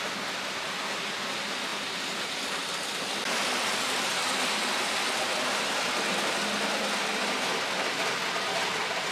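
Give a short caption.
Märklin H0 model trains running on metal M-track: a steady rushing rumble of wheels and motors on the track.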